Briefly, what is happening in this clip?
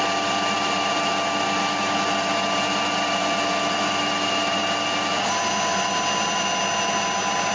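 Emco PC50 CNC lathe running at 1500 rpm, turning a brass rod with a fine 0.06 mm-per-rev feed: a steady machine whine with several held tones.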